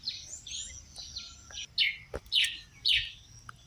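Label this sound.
birds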